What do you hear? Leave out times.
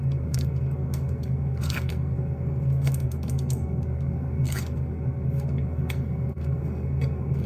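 Scattered clicks and light crunches of metal tongs and hands handling crisp fried pieces and soft bao buns on a plate, over a steady low hum.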